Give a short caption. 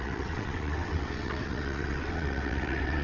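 Semi-truck diesel engine idling.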